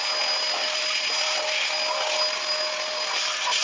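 Shop vac running steadily, a constant motor whine over rushing air, its hose nozzle worked over a 3D printer's bed and frame to vacuum up dust.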